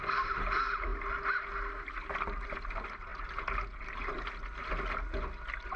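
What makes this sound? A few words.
model sailboat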